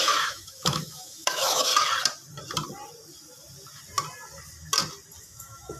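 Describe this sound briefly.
A perforated steel spoon stirring and scraping mashed potato filling around a steel kadhai.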